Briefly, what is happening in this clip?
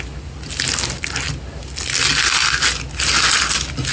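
Slime being pressed and squeezed by hands: dense quick crackling pops and sticky tearing sounds.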